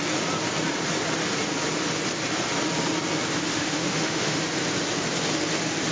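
Ginger washing machine running: water sprays falling onto ginger while a spiral paddle auger turns, a steady rush of water over a constant low machine hum.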